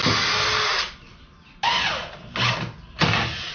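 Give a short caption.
Cordless drill boring a pilot hole into phenolic plywood board: a brief spin.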